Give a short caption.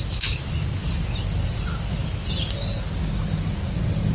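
A crow cawing.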